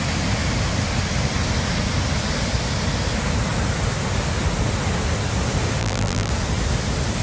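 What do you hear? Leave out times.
A large river waterfall in flood, its heavy brown water thundering over the drop in one steady, loud roar.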